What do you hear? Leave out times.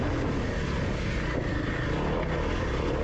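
Kawasaki KLX300's single-cylinder four-stroke engine running as the bike is ridden along dirt singletrack, revs rising and falling with the throttle, under a constant rush of noise.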